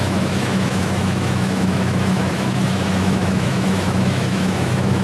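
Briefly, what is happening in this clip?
Motor boat underway: a steady engine drone under a constant rush of wind and water.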